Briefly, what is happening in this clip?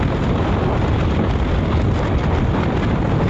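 Wind buffeting the microphone on a moving motorcycle, a steady low rumble mixed with the running of the bike.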